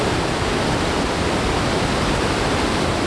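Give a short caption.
Waterfall.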